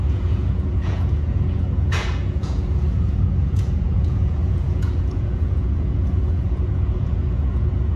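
Steady low rumble and hum inside a standing MBTA Green Line light-rail car, with a few light clicks and a brief louder rattle about two seconds in.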